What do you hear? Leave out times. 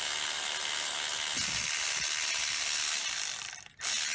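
Powered ratchet running steadily, spinning out an E12 Torx bolt on a BMW water pump through a long extension.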